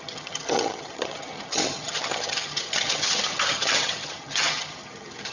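A handful of sharp knocks and taps at irregular intervals, the loudest about half a second in.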